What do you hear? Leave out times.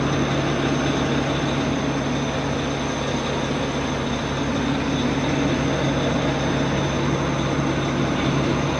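Mack Pinnacle semi truck heard close to its rear drive tires: a steady diesel engine hum with rolling noise from the tires. The right-rear drive wheel's brake is not releasing.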